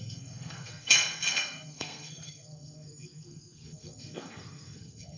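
Hard plastic toy train parts being handled over a clear plastic packaging tray: two short bursts of plastic rustling and clattering, about a second in and again near the end, followed by a sharp click as a piece is set down.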